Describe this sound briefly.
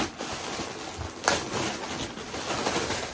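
Clothes and their packaging being handled, rustling.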